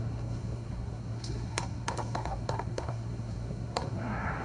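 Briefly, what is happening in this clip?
A scattering of short, sharp clicks and taps.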